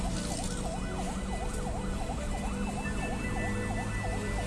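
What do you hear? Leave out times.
Ambulance siren on a fast yelp.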